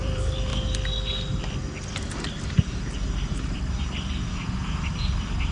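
Insects chirping at dusk, short high chirps repeating at about three a second over a low rumble. One sharp knock sounds nearly three seconds in.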